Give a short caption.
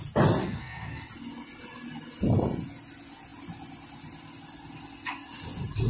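Heil front-load garbage truck working a dumpster: a long air hiss.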